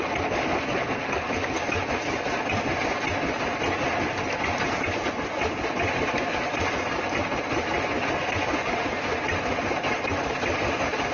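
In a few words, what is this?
boat engine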